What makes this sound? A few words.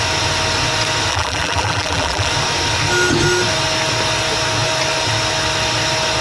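electrical hum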